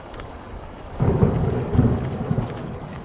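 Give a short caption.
Steady rain with scattered individual drops.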